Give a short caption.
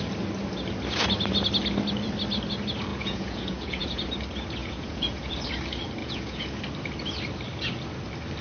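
Small songbirds at a feeder giving many short, high chirps scattered throughout.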